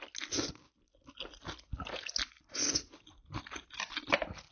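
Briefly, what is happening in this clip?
Close-up eating sounds: crisp crunching bites of cubed radish kimchi and wet chewing of black bean noodles, coming in irregular bursts of crunches.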